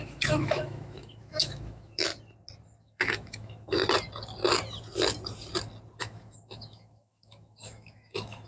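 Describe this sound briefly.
Close-up chewing and biting of crisp vegetables, irregular crunches with short pauses between mouthfuls.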